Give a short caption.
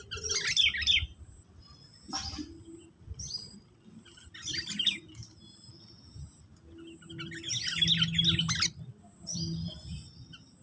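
Sooty-headed bulbul (kutilang) calling, the decoy call used to lure wild bulbuls. It comes as short, irregular bursts of scratchy, chattering notes, about ten across the half minute.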